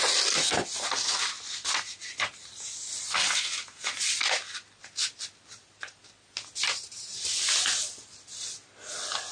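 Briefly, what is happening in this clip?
A sheet of paper being folded by hand: irregular rustling and crinkling as it is turned over and smoothed along its creases.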